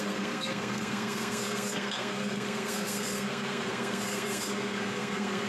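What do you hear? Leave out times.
Steady machinery hum of a ship's engine room heard from inside an engine's scavenge space.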